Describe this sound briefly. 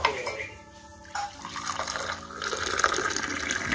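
Hot tea poured in a long stream from a height into a glass, splashing and frothing.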